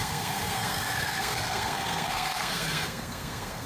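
Small hand plane shaving a wooden wing leading edge in one long pass: a steady shaving hiss that swells briefly near its end and stops about three seconds in.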